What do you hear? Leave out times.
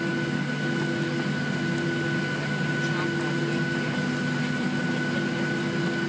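Boeing 737-700's CFM56-7B jet engines at taxi idle, heard inside the cabin: a steady low drone with a thin, constant high whine over it.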